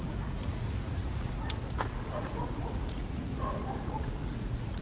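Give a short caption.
Outdoor ambience: a steady low rumble with scattered faint clicks and ticks, and a few faint short sounds in between.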